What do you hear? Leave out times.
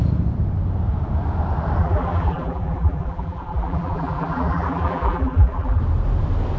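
A car driving through town: steady road and engine noise.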